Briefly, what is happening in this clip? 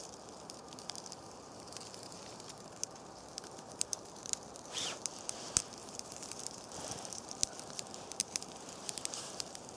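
Small campfire of birch bark and damp twigs crackling as it catches, with many sharp irregular pops.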